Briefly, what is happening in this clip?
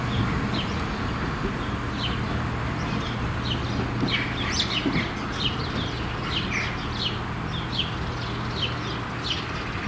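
Class 170 Turbostar diesel multiple unit pulling away.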